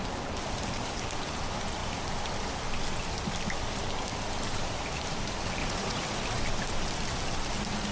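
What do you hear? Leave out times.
Steady rain falling, with the ticks of many individual drops over an even hiss.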